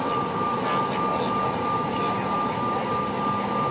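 Cabin noise of a Mitsubishi CRJ-900LR taxiing on its General Electric CF34 turbofan engines: a steady rush with a constant high whine over a lower hum.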